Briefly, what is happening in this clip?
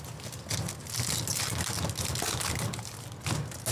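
Packaging of 2024 Topps Chrome Baseball blaster boxes and packs being torn open and crinkled by hand, in irregular spells of crackling and ripping with short pauses between.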